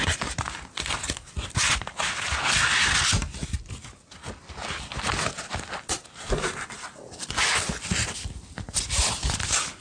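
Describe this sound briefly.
Close-miked handling of paper notebooks: pages turning and rustling, paper sliding and crinkling, with scattered sharp clicks and taps.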